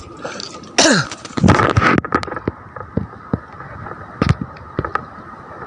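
A man coughing twice, hard and short, about a second in, the first cough falling in pitch. A few light knocks follow.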